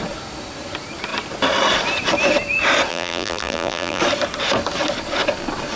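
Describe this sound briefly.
Handling noise of a plastic RV tail light assembly worked against the wall while its wires are fed through into the body: scattered clicks, knocks and rubbing. Short high chirps recur in the background.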